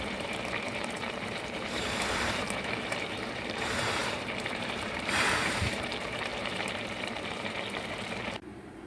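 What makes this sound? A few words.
boiling pot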